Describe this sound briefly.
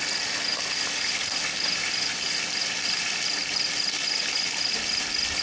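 Outdoor evening ambience.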